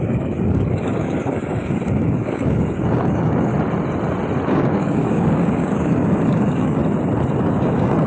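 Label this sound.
vehicle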